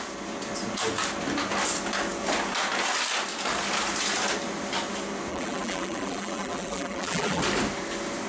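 Irregular rustling and handling noises as gloved hands work a stimulator lead over the surgical drapes, the loudest near the start, around two and a half seconds in and near the end, over a steady equipment hum.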